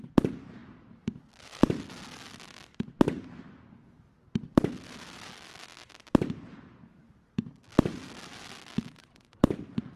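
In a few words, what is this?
fireworks cake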